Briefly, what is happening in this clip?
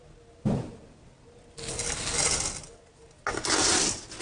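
Gravelly bonsai potting mix scooped with a small plastic cup from a metal mesh colander and poured, grit scraping and rattling in bursts.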